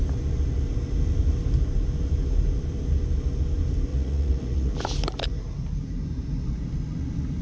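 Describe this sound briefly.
Car running at low speed, heard from inside the cabin as a steady low rumble of engine and tyres.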